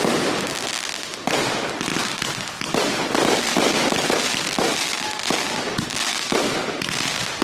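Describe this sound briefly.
Aerial fireworks bursting in quick succession: a dense, continuous run of bangs and crackles.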